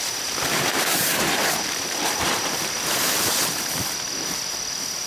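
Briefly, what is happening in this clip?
Soft rustling and handling of camping gear in a tarp shelter.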